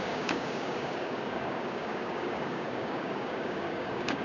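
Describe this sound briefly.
Heavy storm surf breaking against a cement seawall and boulders, heard from inside a truck cab as a steady rush of crashing waves and wind.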